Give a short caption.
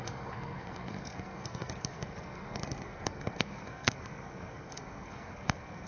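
Wood fire crackling in a steel fire pit.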